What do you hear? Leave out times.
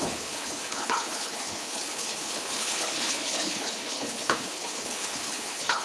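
Yellow rice cooking in sugar syrup in a steel pot, sizzling steadily, with a few light clicks.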